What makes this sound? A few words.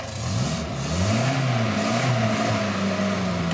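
car engine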